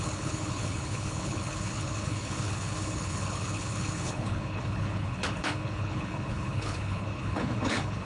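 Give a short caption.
Steady low mechanical hum in a kitchen.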